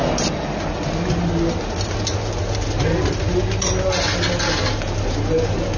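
Grill-kitchen background: a steady low hum with murmuring voices and a few sharp clinks of metal skewers being handled on the charcoal grill.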